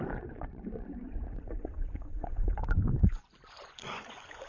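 Muffled underwater sound of river water churning around a submerged action camera, deep and dull with the high end cut off. It drops away abruptly after about three and a half seconds. Soon after, the camera breaks the surface and open-air water splashing returns.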